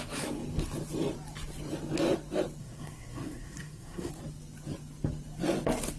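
Hands pulling and pressing soft yeast dough against a plastic bowl: irregular rubbing and scraping, with two sharp knocks a little after five seconds in, the second the loudest, over a steady low hum.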